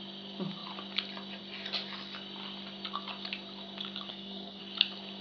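Wet chewing and lip-smacking of someone eating papaya salad by hand, a scatter of small moist clicks with two sharper smacks near the end, over a steady low hum.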